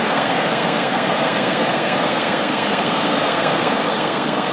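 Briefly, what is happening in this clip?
Ocean surf breaking and washing up the shore: a steady, unbroken rush of waves.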